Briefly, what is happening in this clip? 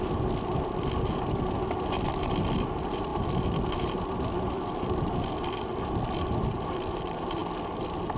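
Muffled, steady rumble of wind buffeting and tyre noise picked up by a handlebar-mounted GoPro Hero 2 on a mountain bike rolling along a paved trail, with uneven low thumps from bumps in the path.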